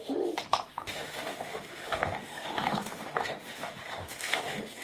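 Hand-cranked metal meat grinder mincing fresh herbs and vegetables: an uneven run of small wet crackles as they are forced through the plate, with a sharp click about a second in.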